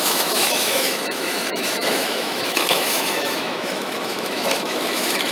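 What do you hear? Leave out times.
Loaded wire shopping cart rolling across a hard store floor, its wheels and basket rattling steadily.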